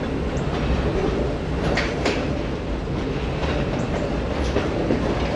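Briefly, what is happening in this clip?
The two ex-Santa Fe GE B23-7 diesel locomotives moving through the rail yard: a steady heavy diesel rumble, with many sharp clicks and knocks from wheels on the track and a faint on-and-off high tone.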